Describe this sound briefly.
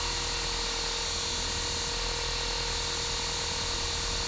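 A battery-powered RC hover aircraft's electric motors and rotors, heard from its onboard camera, whining steadily as it holds a hover.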